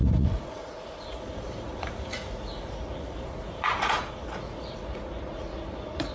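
Metal spoon handling in a nonstick wok of thin garlic-chili sauce: a dull thump right at the start, then two sharp clicks close together about four seconds in, over a faint steady hum.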